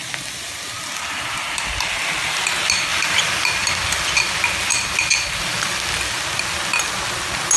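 Stainless steel spatula stirring sautéed onions and a wet chilli-coriander paste in a pan, knocking and scraping against the pan in irregular sharp clicks, over a soft frying sizzle.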